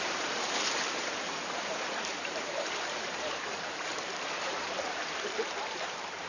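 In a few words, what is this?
surf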